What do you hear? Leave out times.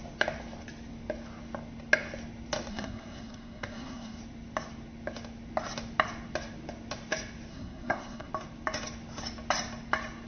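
A metal spoon scraping and tapping against a ceramic plate and the rim of a stainless-steel mixer-grinder jar as spice powders are pushed into the jar.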